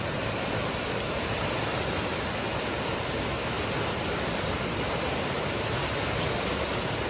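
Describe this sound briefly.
Bayou floodwater rushing in a fast current across a road: a steady, unbroken rush of water.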